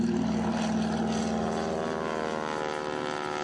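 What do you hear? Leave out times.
Large radio-controlled scale propeller plane making a low pass, its engine and propeller running steadily.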